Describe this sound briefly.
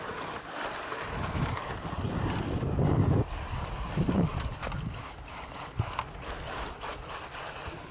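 Wind buffeting the microphone.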